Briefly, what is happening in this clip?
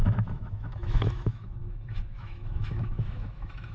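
Steady low rumble of wind and movement on the microphone, with faint voices and scattered sharp clicks.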